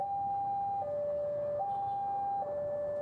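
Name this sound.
level crossing alarm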